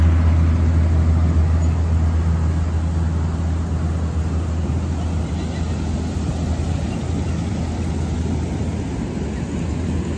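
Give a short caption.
Drone of an aircraft engine passing overhead.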